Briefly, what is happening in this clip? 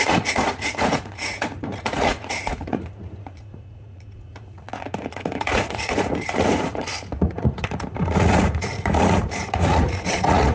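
Hand-pull cord food chopper worked in quick repeated pulls, its blades whirring and rattling through garlic, chili and onion in the plastic bowl.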